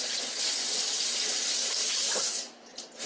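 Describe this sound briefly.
Kitchen sink tap running as hands are washed with soap under the stream.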